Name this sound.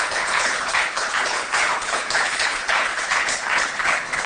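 applause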